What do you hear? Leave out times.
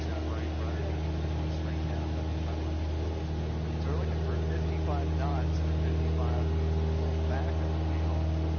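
Piston engine and propeller of a light training aircraft running at full throttle, a loud steady drone heard from inside the cockpit.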